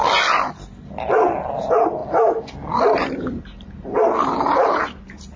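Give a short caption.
A French bulldog growling and grumbling in a series of about six short pitched bursts, the first and last drawn out longer.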